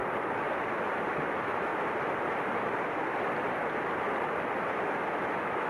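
Steady, even hiss of background noise at a constant level, with no distinct events.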